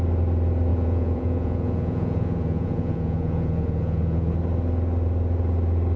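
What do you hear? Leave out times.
Piper PA-28's piston engine and propeller droning steadily in cruise, heard from inside the cockpit.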